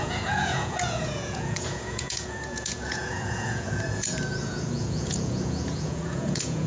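A rooster crowing in the background, one long call that rises and then falls, starting about half a second in and lasting about three seconds. Throughout, sharp clicks and taps of the phone's plastic and metal parts and tools being handled.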